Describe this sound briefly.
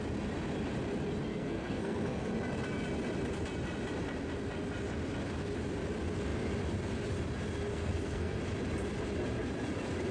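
Norfolk Southern mixed freight train's cars rolling steadily through a grade crossing, wheels clattering over the rails. The crossing bells ring along with it.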